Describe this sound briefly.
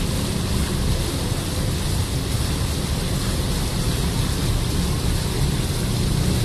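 Ornamental fountain splashing steadily: small upward water jets falling back into the pool and water spilling over a ledge, with a low rumble underneath.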